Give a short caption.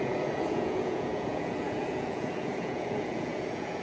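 Radio-controlled scale lorry and low-loader trailer driving past: a steady mechanical running noise.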